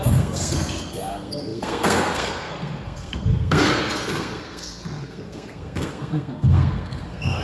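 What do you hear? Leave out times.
A squash rally.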